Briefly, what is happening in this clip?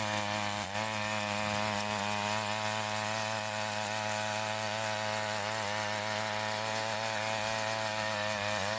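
Mini power weeder's small petrol engine running hard as its rotary tines churn soil.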